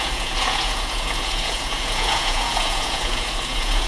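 Horse mackerel fillets and chopped garlic sizzling steadily in olive oil in a non-stick frying pan, pushed about with a wooden spatula.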